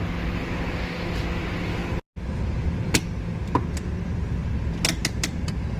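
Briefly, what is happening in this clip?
Steady hum of a car engine idling, with scattered sharp clicks and taps from hands handling the car body.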